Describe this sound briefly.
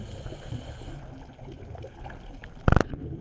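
Scuba diver breathing through a regulator underwater.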